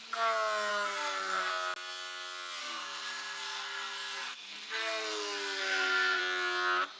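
Cordless angle grinder working on an aluminium mast, making a high whine whose pitch slowly falls during each run. It stops briefly twice and starts again at a higher pitch each time.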